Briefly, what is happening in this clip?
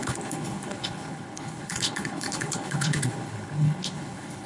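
Typing on a computer keyboard: two short runs of keystrokes.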